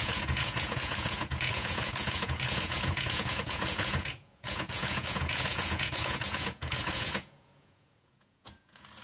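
Smith Corona Standard portable typewriter being typed on: rapid keystrokes with typebars striking the platen, in two runs split by a short pause near the middle, stopping about two-thirds of the way through.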